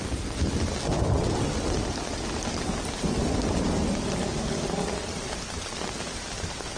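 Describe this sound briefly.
Steady rain falling through a thunderstorm.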